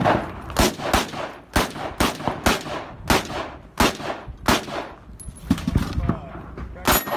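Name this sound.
gunfire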